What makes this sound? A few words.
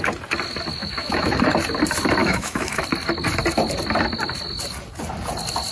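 goat hooves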